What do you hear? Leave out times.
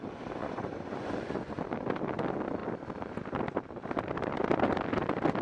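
BMW F650 motorcycle under way on the road, its engine running under a steady rush of wind over the microphone.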